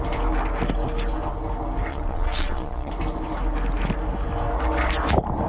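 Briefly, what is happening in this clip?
Bosch dishwasher in its wash cycle, heard from inside the tub: the circulation pump hums steadily under the hiss and spatter of the spray-arm jets striking the racks and dishes, with a few sharper splashes here and there.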